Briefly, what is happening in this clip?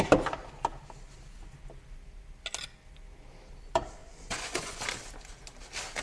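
Kitchen utensils clicking and scraping against a baking dish and plate as sauced food is served, with soft wet squishing of the food.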